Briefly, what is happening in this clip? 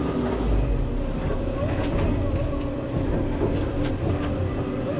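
Hidromek 140 (14-tonne) excavator's diesel engine running under hydraulic load, heard from inside the cab while the bucket dumps and spreads soil. A few light knocks can be heard along the way.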